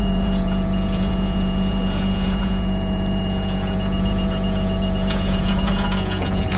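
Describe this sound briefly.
Yanmar B37 mini excavator's diesel engine running steadily, heard from the cab.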